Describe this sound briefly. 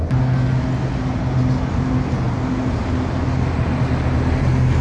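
Steady parking-lot vehicle noise: a constant rush with a low engine hum underneath.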